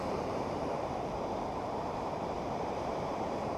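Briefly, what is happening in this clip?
Floodwater rushing in a swollen river.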